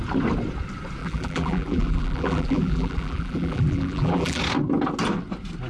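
Steady low rumble with wind and water noise aboard a fishing boat at sea, broken by scattered sharp knocks and a louder burst of noise about four and a half seconds in.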